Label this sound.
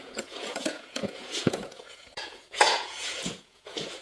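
handling noise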